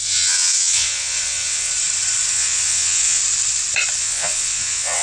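Pancake batter sizzling loudly as a ladleful hits the hot frying pan, settling into a steady frying hiss. Two light clicks about four seconds in.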